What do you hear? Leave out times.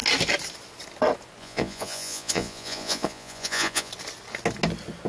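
Trading card being slid into a clear rigid plastic card holder by hands in rubber gloves: scattered soft plastic clicks and short rubbing scrapes.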